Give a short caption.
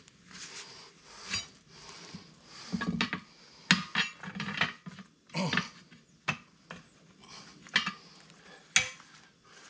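Steel tire irons clanking and scraping against a steel tractor wheel rim and a manual tire-changer stand as a new R-1 tractor tire's bead is levered on by hand.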